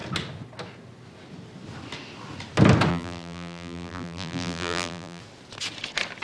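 Files and papers being handled: scattered rustling and soft knocks, with one louder thump nearly three seconds in and a quick run of clicks near the end.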